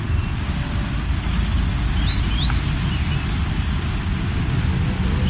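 Outdoor ambience: small birds chirping over and over in quick notes that rise and fall in pitch, with a louder arching call near the end, over a steady low rumbling background.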